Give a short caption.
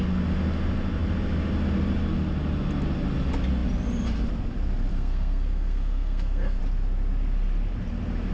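Steady low engine and road rumble heard from inside a moving minibus.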